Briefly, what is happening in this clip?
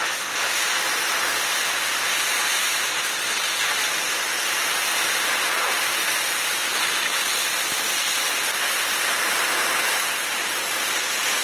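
Oxy-fuel cutting torch hissing steadily as it blows through a seized ball-joint nut and cotter pin on a steering knuckle.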